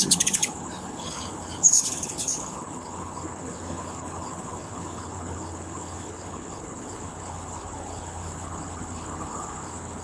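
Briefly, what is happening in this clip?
A steady high-pitched insect trill.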